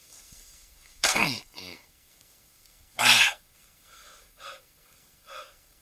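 A person coughing: two loud coughs about two seconds apart, each falling in pitch with a smaller catch just after, then three short, quieter exhalations.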